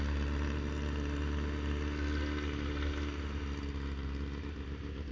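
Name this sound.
motorcycle engine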